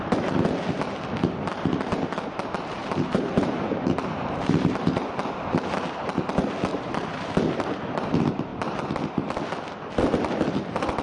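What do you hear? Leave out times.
Professional aerial fireworks display: a dense barrage of rapid, overlapping bangs and crackles from shells bursting, with no pause between them.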